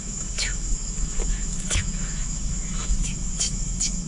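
Night insects, crickets, keeping up a steady high-pitched trill, with a few short falling chirps and one sharp click about two seconds in.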